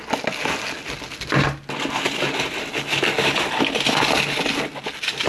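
Bubble wrap and packaging crinkling and rustling as hands rummage inside a cardboard mailing box and pull out a small paper packet. There is a sharper rustle about one and a half seconds in, and it dies away near the end.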